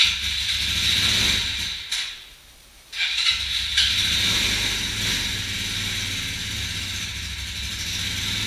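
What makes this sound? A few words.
motorcycle engine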